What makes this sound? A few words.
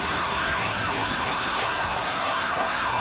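fire engine siren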